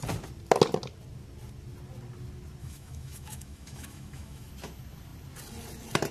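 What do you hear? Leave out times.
Sharp metallic clicks and clinks as a refrigerant can tap, charging hose fittings and a manifold gauge valve are handled.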